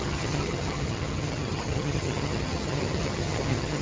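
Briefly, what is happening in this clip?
Sea surf breaking and washing over black volcanic rocks along the shore, a steady loud rush, with wind rumbling on the microphone.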